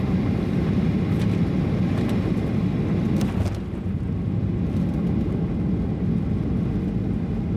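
Cabin noise of a Boeing 737-800 landing: a steady rumble of engines and wheels on the runway, with a few sharp knocks and rattles as it touches down and the spoilers deploy. The noise drops somewhat about four seconds in.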